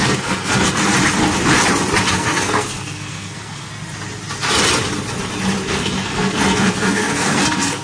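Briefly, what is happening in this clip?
A JCB hydraulic excavator's diesel engine runs steadily under load while its steel toothed bucket grinds and scrapes at a concrete dam slab.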